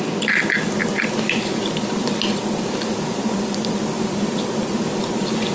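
Soft wet mouth sounds of eating boiled crawfish: a few small squishes and clicks in the first second and a half, then only faint scattered clicks over a steady low hum.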